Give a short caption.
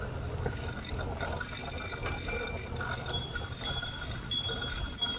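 Bicycle ride on a paved cycle track: a steady low rumble of tyres and wind.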